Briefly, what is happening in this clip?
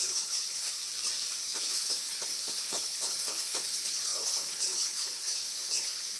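Food sizzling in hot oil in a pan, with a spatula stirring and scraping.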